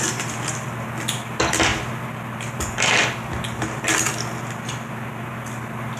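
A small plastic water bottle is handled at the lips and set down: a sharp click, then a few light knocks and rustles, over a low steady hum.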